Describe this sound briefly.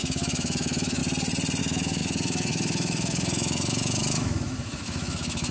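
Motorcycle engine of a tricycle (motorcycle with sidecar) running under way, heard from inside the sidecar, with a steady rapid firing pulse.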